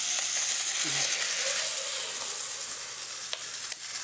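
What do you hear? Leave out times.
Motorised toy bullet train running on plastic track: a steady whirring, rattling hiss from its small motor, gears and wheels.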